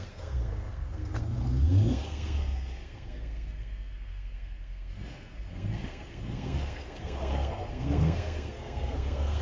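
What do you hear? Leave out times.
Jeep Wrangler engine revving as it drives off through snow.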